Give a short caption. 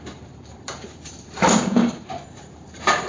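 Irregular knocks, clanks and rattles of metal parts and hand tools as an air-conditioner outdoor unit is taken apart by hand: wiring pulled free and the fan-motor bracket and sheet-metal parts handled and set down.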